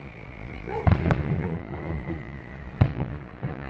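Aerial firework shells bursting: a cluster of bangs about a second in, then one sharp bang at about three seconds.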